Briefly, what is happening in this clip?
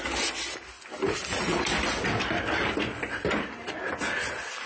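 Irregular scrapes and knocks of someone moving over loose rocks and against the walls of a narrow cave passage.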